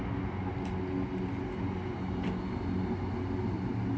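ScotRail Class 320 electric multiple unit running into the station platform: a steady low electric hum over a rolling rumble, with a few faint high clicks.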